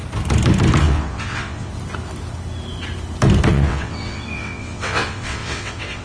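Two dull wooden thumps, about half a second in and again near the middle, as plywood panels are handled and knocked against each other and the workbench to bring the glued edges flush.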